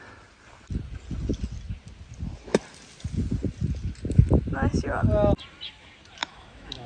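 A golf bunker shot: one sharp strike about two and a half seconds in as the club hits the ball out of the sand, with wind buffeting the microphone throughout.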